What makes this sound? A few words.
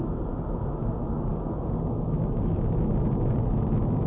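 car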